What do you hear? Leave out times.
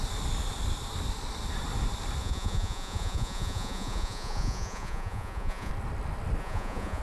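Wind buffeting the microphone of a helmet-mounted camera on a road bike riding into a headwind.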